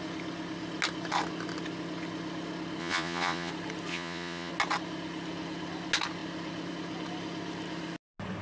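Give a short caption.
Hard plastic bowls cracking and snapping one after another under a slowly rolling car tyre.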